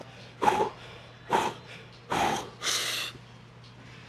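A man breathing hard after straining through a heavy set of barbell curls: four forceful breaths in quick succession.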